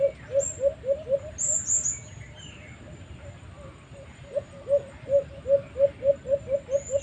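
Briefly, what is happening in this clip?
A dove calling.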